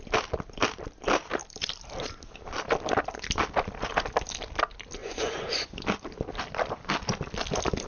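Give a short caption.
Close-miked eating: wet, crunchy chewing of spicy cabbage kimchi and mouthfuls of black bean noodles.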